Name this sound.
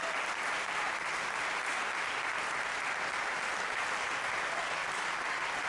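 applause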